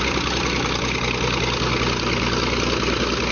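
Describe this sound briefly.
Small crawler bulldozer's engine running steadily under load as the dozer climbs a steep dirt hill.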